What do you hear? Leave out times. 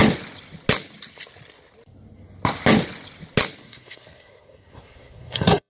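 Shotgun shots at thrown clay targets.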